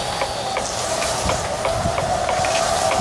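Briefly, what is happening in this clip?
Electric wheelchair drive motor whining steadily as the chair rolls along a path, its pitch wavering slightly with speed, with small knocks and rattles from the ride.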